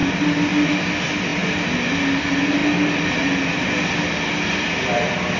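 Steady background noise in a room: an even hiss with a faint low hum, no distinct event.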